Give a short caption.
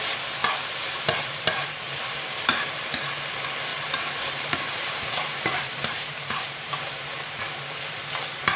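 Diced chicken breast sizzling in a nonstick frying pan, with a metal spoon stirring the pieces and scraping and knocking against the pan in frequent sharp clicks.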